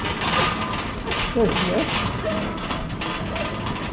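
Metal flatbed trolley loaded with plywood boards rolling over a concrete floor, rattling and clattering steadily, with a short spoken word about one and a half seconds in.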